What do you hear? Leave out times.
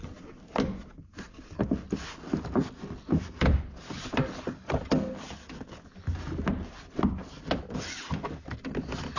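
Plastic C-pillar trim panel of a 2015+ Honda Fit being pressed and snapped back onto its body clips: an irregular series of knocks and thuds with handling rustle between them.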